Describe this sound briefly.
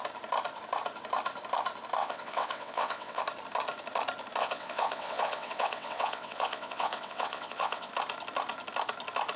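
Homemade Pringles-can low-temperature-differential Stirling engine running.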